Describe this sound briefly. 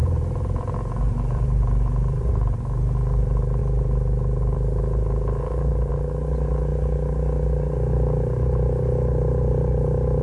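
ATV engine running steadily at low speed, close to the camera.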